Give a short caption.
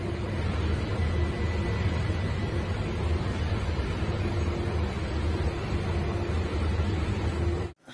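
Diesel engine driving a fire pump, running steadily and loudly with a deep hum on its test run after an overhaul for engine oil mixing with coolant.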